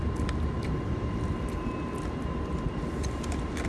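Steady low rumble with a thin steady tone above it, and a few light clicks of forks against plastic food containers.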